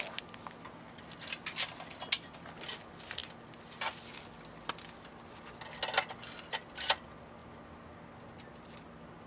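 Steel chain links and a hand load binder clinking and rattling as the binder is hooked onto the chain, in irregular clusters of sharp metallic clinks.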